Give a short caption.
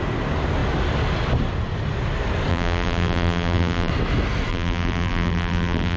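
Steady wind noise on the microphone of a moving motorbike, over the running of motorbike engines and tyres in traffic.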